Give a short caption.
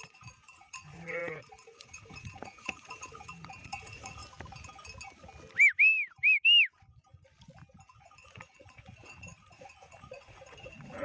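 A flock of sheep and goats grazing.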